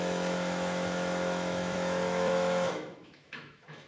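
An electric motor running with a steady hum, cutting off suddenly about two and a half seconds in, followed by a few light clicks.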